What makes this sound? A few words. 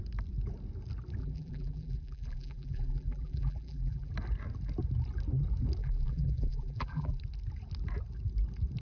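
underwater water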